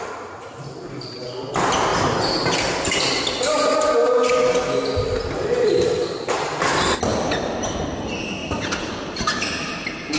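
Badminton doubles rally in a large indoor hall: sharp racket strikes on the shuttlecock and shoes squeaking on the court floor. Voices rise in the hall about one and a half seconds in.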